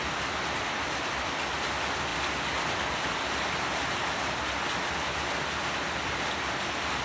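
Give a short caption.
Steady rain falling, an even unbroken hiss of many drops that neither builds nor eases.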